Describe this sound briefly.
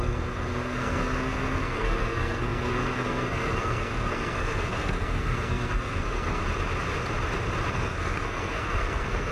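Triumph Speed Triple's inline three-cylinder engine under way, heard through heavy wind and road noise. The engine note climbs slowly in several stretches and steps down between them, as the bike pulls through the gears and shifts.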